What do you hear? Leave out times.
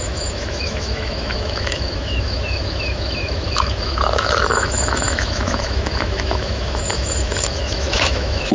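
Herbal tea poured from a glass teapot into glass tumblers in a few short pours.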